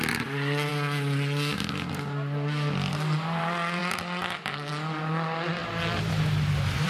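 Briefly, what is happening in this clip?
Rally cars, Renault Clios among them, passing one after another at full throttle, their engines rising in pitch through each gear and dropping on the shifts and braking. Several sharp cracks ring out from the exhausts along the way.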